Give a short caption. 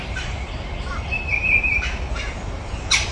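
Wild birds singing in the trees.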